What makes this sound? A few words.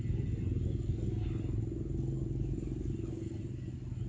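vehicle engine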